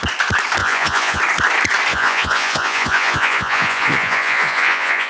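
Audience applauding, with one pair of hands clapping close and steady at about three to four claps a second; the applause dies away near the end.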